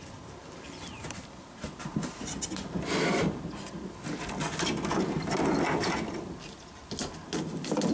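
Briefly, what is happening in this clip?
A cat pawing and scratching at a wooden window frame, making irregular scrapes, rattles and knocks.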